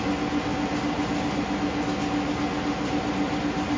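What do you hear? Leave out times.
Steady machine hum with hiss and a constant low drone, unchanging throughout, such as playback equipment running; no voices.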